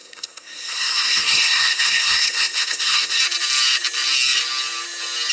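A turning gouge cutting a resin-cast burl blank spinning on a wood lathe: a steady, high scraping whine that starts about half a second in.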